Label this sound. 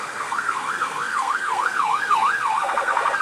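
siren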